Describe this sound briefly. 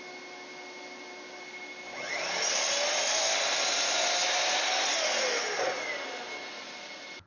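A workshop dust extractor runs steadily, a hum with a few constant whine tones.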